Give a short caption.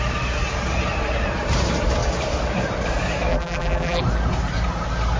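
Cabin noise of a Volvo B11R double-decker coach at highway speed: the six-cylinder diesel engine and the road make a steady low drone, with a few fainter steady tones above it.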